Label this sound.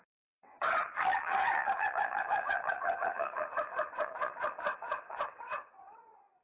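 chicken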